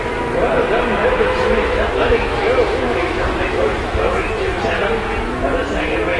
bob smith spring cup ... `600cc heat 2 race ... dpa 4060s to MixPre3 ...
Scarborough, UK